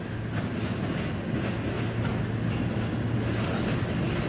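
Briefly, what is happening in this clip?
Japanese Class ED75 electric locomotive approaching and passing slowly with a works train of rail-carrying flat wagons.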